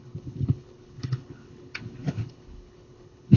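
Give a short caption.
Handling noise: irregular knocks, clinks and rustles as a small model tank's aluminum hull, with its chain-drive sprockets, is lifted and turned over among loose cement rubble and wood splinters. A faint steady hum runs underneath.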